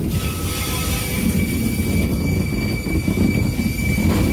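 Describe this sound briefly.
Railway coach running along the track, heard from inside.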